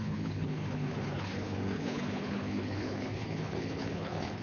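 An engine running steadily close by, its pitch shifting a little every second or so.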